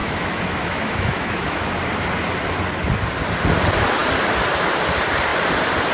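Steady rushing of the Smith River in flood, fast muddy water churning around rocks, with wind buffeting the microphone. It gets a little louder about three and a half seconds in.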